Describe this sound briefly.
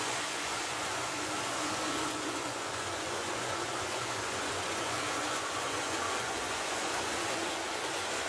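OO gauge model diesel locomotive running on DC power with an eight-car passenger train: a steady rolling noise of the train on the track, with a faint motor whine that comes and goes.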